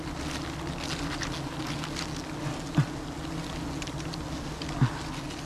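Swarm of wild honeybees buzzing in a steady hum, the colony stirred up by smoke as its comb is cut away. Two brief louder swoops come about two seconds apart.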